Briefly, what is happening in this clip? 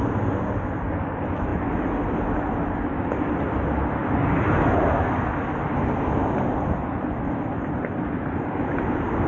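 Steady wind rush on the microphone with the rumble of an electric unicycle's tyre rolling over a dirt and gravel track.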